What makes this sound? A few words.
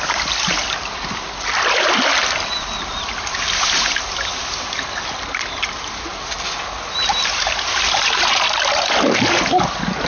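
water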